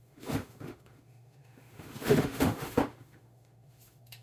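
Rummaging and handling noises as a small boxed item is fetched: a soft knock about half a second in, then a louder spell of rustling and knocking around two to three seconds in, ending in a sharp knock.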